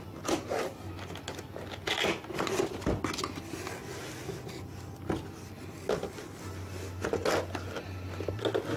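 A cardboard keyboard box being opened by hand: irregular taps, scrapes and rustles of cardboard and plastic packaging.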